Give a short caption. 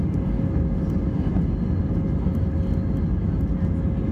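Airbus A320 cabin noise heard from a seat behind the wing while taxiing: a steady, even low rumble of the engines at low thrust and the airframe rolling, with a faint steady hum above it and no spool-up.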